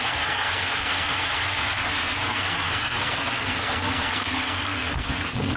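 Chicken wings deep-frying in a large pot of very hot oil: a steady, dense sizzle and crackle of bubbling oil. A single short knock about four and a half seconds in.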